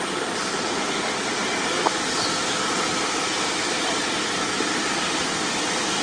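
Diesel multiple unit standing at the platform with its engine idling, a steady noise with a faint constant hum. A single sharp click comes about two seconds in.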